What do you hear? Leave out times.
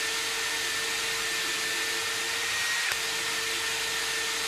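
A few faint handling clicks.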